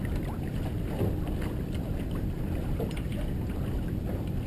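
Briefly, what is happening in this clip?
Merit 25 sailboat under sail: a steady low rush of wind and water along the hull.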